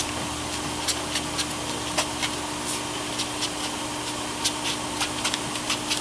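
Tombow dual brush marker dabbing and stroking on card stock: faint, irregular little taps and soft scratches of the pen tip on paper.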